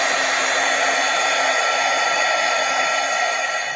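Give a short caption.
Heat embossing gun blowing steadily with a fan whine, melting embossing powder on cardstock.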